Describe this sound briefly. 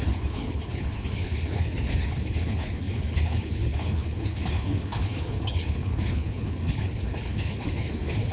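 Freight cars loaded with pulpwood logs rolling past on the track: a steady low rumble of wheels on rail, dotted with sharp clicks and clanks.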